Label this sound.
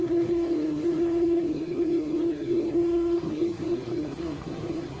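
jet engine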